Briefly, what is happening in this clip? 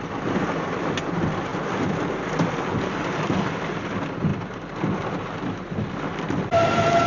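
Heavy rain pouring on a vehicle, heard from inside the cab.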